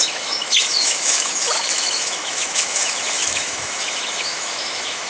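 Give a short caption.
Chicks peeping in quick, high chirps.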